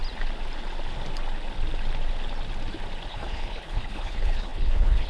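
Running water rushing steadily, with a low rumble that swells about three and a half seconds in.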